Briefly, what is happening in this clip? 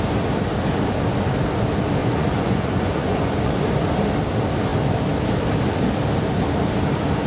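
A long subway-station escalator running: a steady, even rumbling noise with a faint hum, with no distinct clicks or voices.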